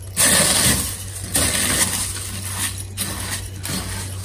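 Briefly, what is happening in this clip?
Spatula stirring corn flakes coated in melted chocolate in a stainless steel saucepan: irregular scraping and rustling strokes.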